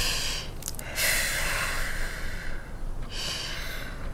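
Slow, deep breaths in and out, three long breaths: an upset, crying boy being talked down and calmed.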